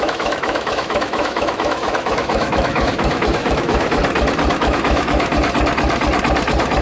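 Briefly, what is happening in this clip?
Vintage Slavia stationary diesel engine running, driving an old Osna pump through flat belts and pulleys, with a fast, even mechanical clatter.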